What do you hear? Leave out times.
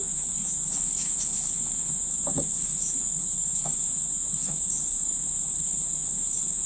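Steady, unbroken high-pitched drone of a chorus of insects, with a few scattered knocks.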